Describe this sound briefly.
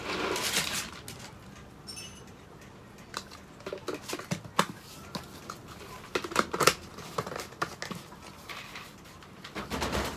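Irregular rustling and crinkling of plastic packaging and a plastic tarp being handled, with scattered light clicks and knocks.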